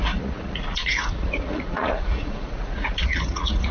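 A person chewing a mouthful of dry black and white sesame seeds: irregular crunching and wet mouth sounds, with a few sharp clicks about a second in and near the end.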